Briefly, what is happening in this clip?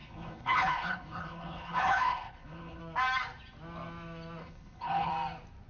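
Domestic geese honking over and over: about five loud honks, with lower, steadier honking calls between them.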